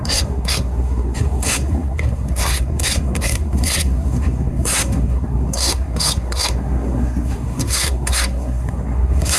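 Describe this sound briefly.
Steel brick jointer being drawn along fresh mortar joints in a brick wall, tooling them: many short, gritty scraping strokes, often several in quick succession, over a steady low rumble.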